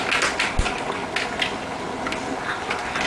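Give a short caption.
Irregular light clicks and taps from kittens playing with a plastic ball-track cat toy: the ball rattling in the track and paws knocking on the plastic.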